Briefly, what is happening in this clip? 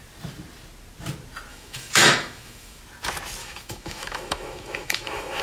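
Painting gear being handled.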